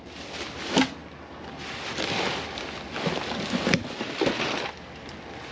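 Plastic trash bags and cardboard boxes rustling and crackling as they are rummaged through by hand inside a metal dumpster, with scattered sharp clicks and a sharp knock about three and a half seconds in.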